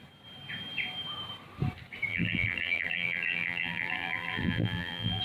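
Small birds chirping: a quick run of chirps about two seconds in, with a thin, steady high whistle held before and after it. Dull low thumps come now and then, the sharpest near the end.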